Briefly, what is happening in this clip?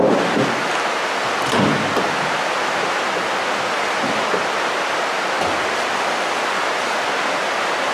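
Steady rain falling, heard as a continuous hiss.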